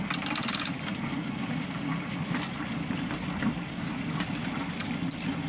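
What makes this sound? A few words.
boat engine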